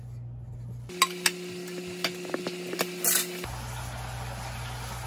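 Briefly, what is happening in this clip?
A spatula stirring and scraping cheesecake batter in a mixing bowl, with sharp clinks against the bowl.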